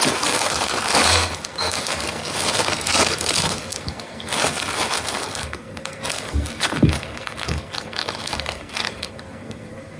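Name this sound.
crinkle material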